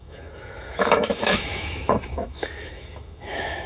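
A few light clicks and taps of metal-shafted, plastic-handled nut drivers being handled and swapped, the loudest about one and a half seconds in, followed by a short soft breathy hiss near the end.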